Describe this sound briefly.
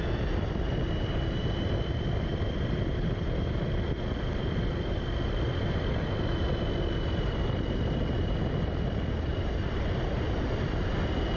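Arrma Kraton 6S electric RC car at speed, heard from a camera mounted on it: the brushless motor and drivetrain whine over a loud rush of tyre and wind noise.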